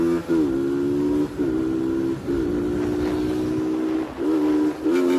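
Vehicle horn honked in about six long, steady blasts with short breaks between them.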